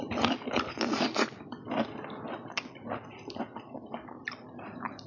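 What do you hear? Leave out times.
Close-miked eating: a mouthful of noodles being chewed.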